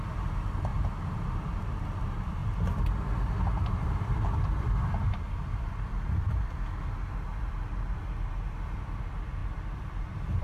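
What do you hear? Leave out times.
Steady low rumble of a car's tyres and engine while driving at road speed, heard from inside the cabin.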